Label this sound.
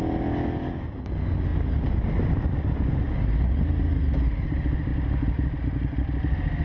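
motorcycle engine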